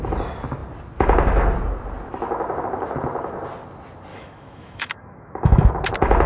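Gunfire: stretches of rapid shots with a low rumble that die away about three and a half seconds in, then single sharp cracks and a heavy low boom near the end.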